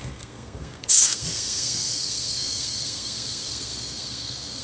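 Compressed air from an air hose hissing steadily into a freshly mounted bicycle tire and tube, inflating it. A short loud blast of air about half a second in, then a steady hiss.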